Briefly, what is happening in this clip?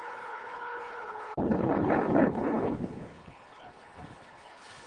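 Wheels of the passing 241P17 steam train squealing on curved track.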